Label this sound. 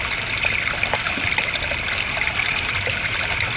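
creek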